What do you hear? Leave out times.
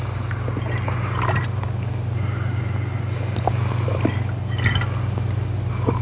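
A steady low hum with many short, high chirps scattered irregularly through it.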